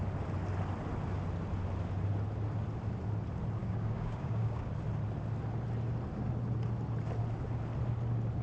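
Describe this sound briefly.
Motorboat engines running with a steady low hum, under wind noise on the microphone and the wash of waves.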